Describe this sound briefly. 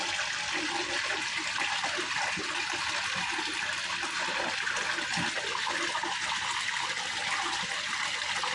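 Small waterfall splashing and trickling steadily into a garden pond.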